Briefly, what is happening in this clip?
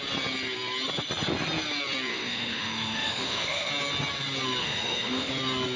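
Hand-held angle grinder with a tile-cutting disc cutting through the wall of a water tank. The motor whine runs steadily over a harsh grinding hiss, its pitch dipping and recovering as the disc bites.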